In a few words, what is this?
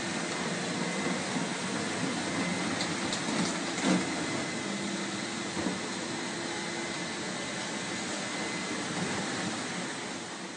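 floor scrubber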